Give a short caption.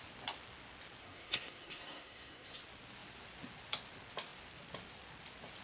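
Occasional sharp clicks and knocks from oil-painting tools being handled, with brush handles and tools knocking against the easel and the cluttered paint table.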